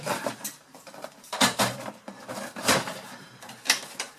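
Hard plastic clicking and knocking as the clip-in plastic pieces on the bottom of a Power Mac G3 Blue & White case are handled and unclipped. There are about four sharp knocks, roughly a second apart, with lighter clatter between them.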